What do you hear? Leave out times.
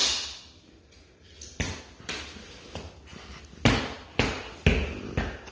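A series of about ten sharp taps or knocks close to the microphone, irregularly spaced, each dying away quickly.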